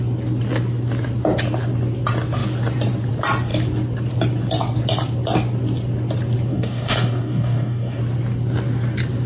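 A utensil clinking and scraping against a bowl while the salad is mixed and scooped: a quick irregular run of clinks, loudest about three and a half seconds in, thinning out after the middle. A steady low hum runs underneath.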